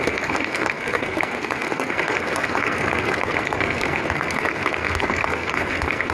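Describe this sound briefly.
Large audience applauding, many hands clapping at once in a dense, steady patter.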